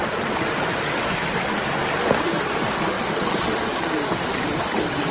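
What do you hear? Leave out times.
Shallow woodland stream running over stones: a steady rush of water, with a few faint clicks.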